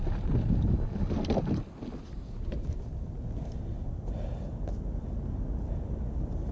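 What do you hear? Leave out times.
Wind buffeting the camera microphone, a steady low rumbling rush.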